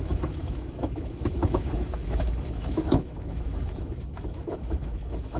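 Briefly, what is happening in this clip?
Handling sounds as a blanket is tucked and smoothed over plastic storage drawers: fabric rustling.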